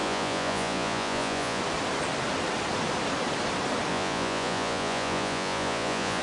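Mountain stream rushing: a steady, even rush of water.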